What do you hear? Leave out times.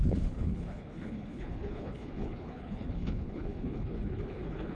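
Pedestrian-street ambience with wind rumbling on the microphone and passersby talking now and then.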